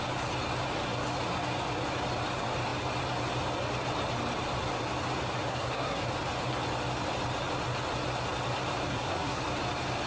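Diesel railcar idling at the platform: a steady low engine rumble with an even hiss above it, unchanging throughout.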